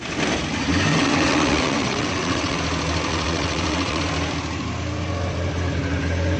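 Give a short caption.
A Suzuki Bolan's 796 cc three-cylinder petrol engine being started: a short burst of cranking.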